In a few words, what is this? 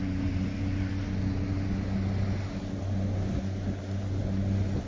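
outboard motor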